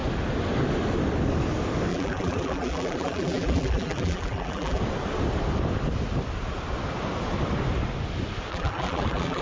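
Sea surf breaking and surging against shore rocks, with wind buffeting the microphone. The sound cuts out completely for a moment near the end.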